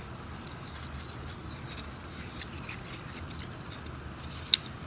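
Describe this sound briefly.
Shaved ice crunching as it is chewed, heard as scattered sharp crackles and clicks.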